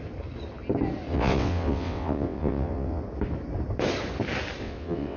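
Fireworks bursting: a run of about ten sharp bangs of varying loudness, the loudest about a second in. The two biggest bursts, near the start and about three and a half seconds in, trail off in a hiss.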